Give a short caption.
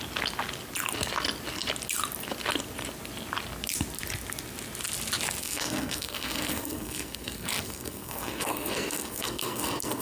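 Close-miked biting and chewing of a toasted bread sandwich filled with onion bhajiya fritters.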